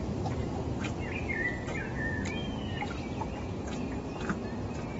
small microphones hidden between the boards of the bridge - to hide from strong wind